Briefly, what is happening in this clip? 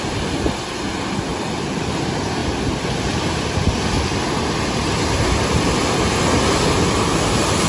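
Rough sea surf breaking and washing in white foam, a continuous rushing of water that swells and eases slightly, with wind buffeting the microphone.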